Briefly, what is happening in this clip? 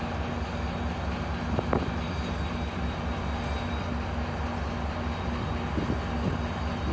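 A steady low machine drone, like a running engine, with scattered knocks and handling noises.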